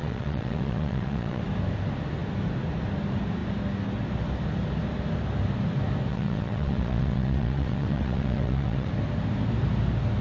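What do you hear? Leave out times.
Steady low drone of the marine diesel engines of a tugboat and a small cargo ship underway, over a haze of churning water.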